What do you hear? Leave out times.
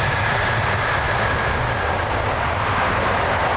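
Large jet airliner's engines running loud and steady, a dense rush of noise over a deep rumble.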